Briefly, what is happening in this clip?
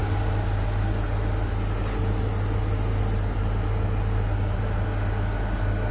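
Steady deep hum and running noise of a MÁV V63 'Gigant' six-axle electric locomotive under way, with several steady tones held above the hum.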